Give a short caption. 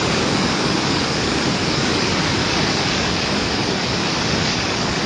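Heavy ocean surf breaking on a rocky shore.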